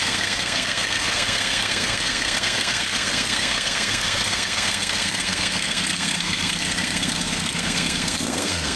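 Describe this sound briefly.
Honda CB1000 Super Four's inline-four engine on FCR carburettors idling steadily while its exhaust is sampled for a gas-analyser check during carburettor tuning.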